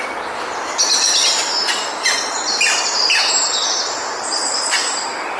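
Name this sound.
woodpecker chick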